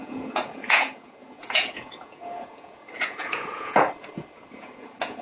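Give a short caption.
Raw eggs being cracked with a kitchen knife: several sharp taps of the blade on the shells at uneven intervals, with the shells breaking and light handling noise between them.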